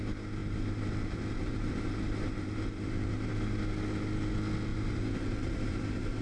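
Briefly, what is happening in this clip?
TaoTao TBR7 motorcycle engine running steadily while cruising at a constant speed, its pitch holding level.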